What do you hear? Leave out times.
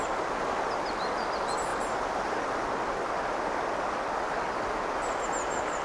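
Steady wash of a shallow mountain river running over stones.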